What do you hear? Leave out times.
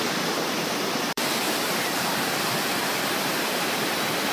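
Ocean surf breaking and washing up a sand beach: a steady rushing noise.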